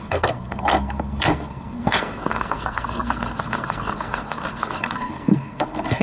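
A few light plastic clicks, then a fast run of light taps as a small ink pad is dabbed onto a clear rubber stamp to ink it, ending with a single knock near the end.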